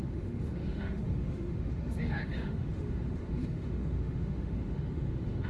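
Loud, steady low rumble inside a car's cabin, with a woman's voice faint beneath it.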